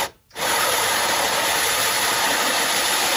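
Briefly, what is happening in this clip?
Cordless drill turning a 5.5-inch hole saw as its teeth cut into the fiberglass cockpit coaming.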